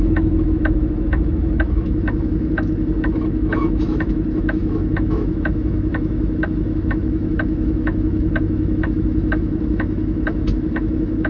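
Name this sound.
truck engine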